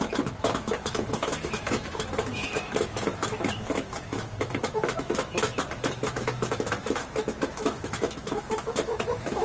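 Chickens pecking feed off a hard dirt floor: a rapid, irregular patter of beak taps, with a faint soft chicken call now and then.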